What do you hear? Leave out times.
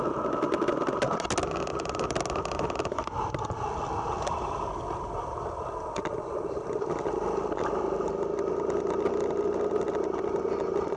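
Motorcycle engine running steadily while riding along the road.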